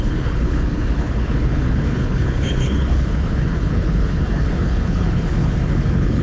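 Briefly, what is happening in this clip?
Busy city street traffic: a steady, loud rumble of passing cars and other vehicles.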